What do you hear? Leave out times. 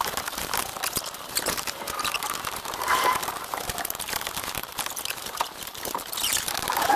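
Work sounds of stacking split firewood, played back at twenty times normal speed: a dense, rapid crackle of clicks and knocks with a few short high squeaks.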